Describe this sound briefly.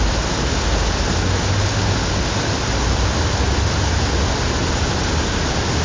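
Steady rush of running water.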